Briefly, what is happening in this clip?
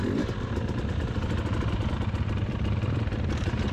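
Husqvarna TE 300i two-stroke enduro motorcycle engine being ridden along a rocky trail, revving up and down with the throttle.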